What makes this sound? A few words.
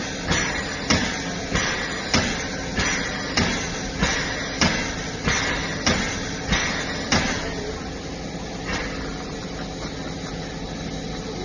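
steam locomotive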